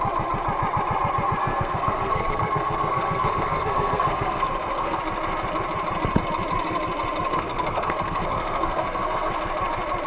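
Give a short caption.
Small engine of a motorized outrigger fishing banca running steadily while the boat is underway, with water splashing along the hull.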